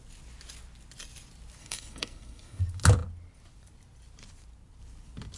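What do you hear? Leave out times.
Handling noise from wigs being picked up and pulled on: soft rustles and small clicks.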